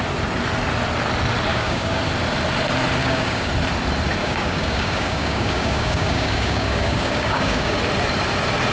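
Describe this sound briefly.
2022 Toyota Camry XSE driving slowly up to the house and into the driveway: a steady low engine and tyre rumble.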